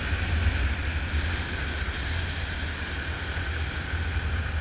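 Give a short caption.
Yamaha Fazer 250 motorcycle's single-cylinder four-stroke engine running steadily at road speed, mixed with wind and road noise. The sound holds even throughout, with no revving up or down.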